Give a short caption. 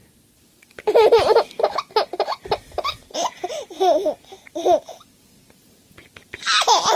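A baby laughing in bouts of quick, pitched pulses.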